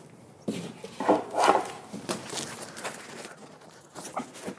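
Cardboard box and packing rustling and scraping as a flat shelf panel is handled at the box, in a few separate scuffs, the loudest about a second in.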